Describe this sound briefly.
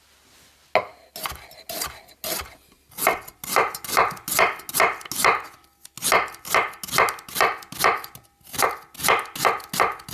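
Kitchen knife slicing fresh ginger root on a wooden cutting board.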